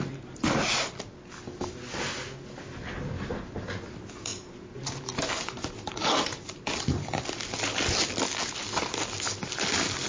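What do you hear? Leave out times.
Trading card boxes being unwrapped and torn open by hand.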